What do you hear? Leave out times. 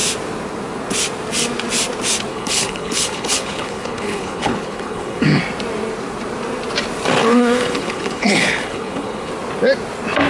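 Honeybees buzzing around an open Langstroth deep box of frames.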